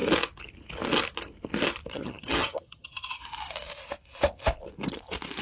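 Close-up ASMR crunching and biting of a hard, brittle edible prop: a string of sharp crunches at uneven intervals.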